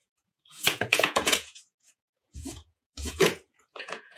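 Thick cardboard Dixit picture cards being handled: four short bursts of sliding, rustling card noise, the longest about a second in.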